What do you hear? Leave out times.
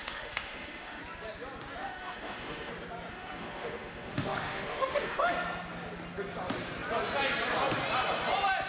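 A basketball being dribbled and bouncing on a hardwood gym floor during live play, with crowd shouts and chatter throughout.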